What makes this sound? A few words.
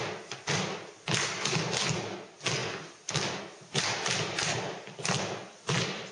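footsteps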